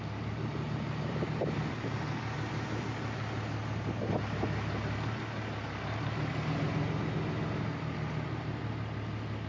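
A truck driving along, heard from inside the cab: a steady low engine hum under even road and wind noise.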